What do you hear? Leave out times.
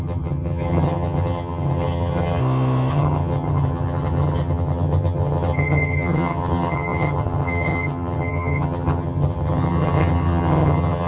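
Skandic SWT snowmobile engine running hard, towing a sled and a 30 ft cedar log uphill through snow.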